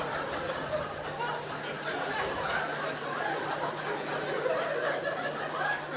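An audience's laughter, down to scattered chuckles and low voices from the crowd, over a steady low hum.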